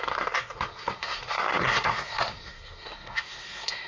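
Paper rustling and crinkling as a large picture-book page is turned by hand, with a few sharp clicks, loudest about two seconds in and fading to a faint rustle near the end.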